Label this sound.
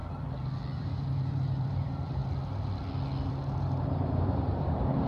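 vehicle engine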